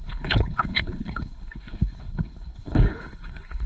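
Seawater sloshing and gurgling around an underwater camera, with many small irregular clicks and a louder slosh about three seconds in.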